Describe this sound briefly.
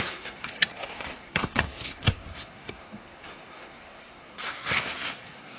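Packaging being handled: a cardboard box and a fabric drawstring bag shifted and opened, giving several bursts of rustling with a run of sharp knocks and clicks between them.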